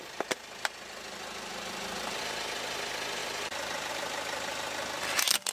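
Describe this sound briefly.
A car tyre rolling slowly over plastic toys and plastic drink bottles full of water beads, crushing them in about five separate bursts of cracking and snapping. Between the crushes the car's engine runs steadily.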